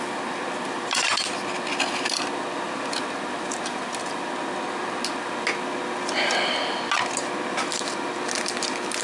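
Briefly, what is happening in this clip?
Thin plastic packaging crinkling and crackling under the fingers while small plastic model-airliner parts are handled.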